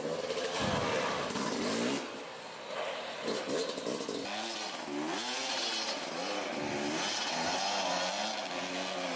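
Yamaha dirt bike engine revving up and down over and over, its pitch rising and falling every second or so.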